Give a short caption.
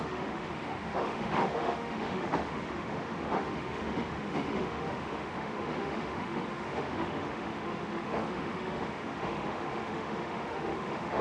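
Running noise inside an Oigawa Railway 16000 series electric train (ex-Kintetsu): a steady rumble with wheels clicking over rail joints.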